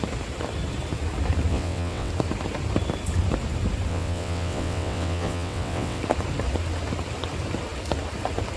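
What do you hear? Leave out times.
Steady rain falling on dense leafy plants: an even hiss with many sharp, separate drips landing on the leaves.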